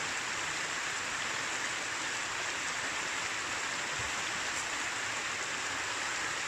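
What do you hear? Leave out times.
Shallow mountain river running over rocks and stones: a steady rush of flowing water with no breaks.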